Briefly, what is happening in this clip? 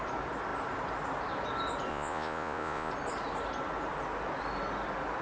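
Steady low rumble of outdoor background noise.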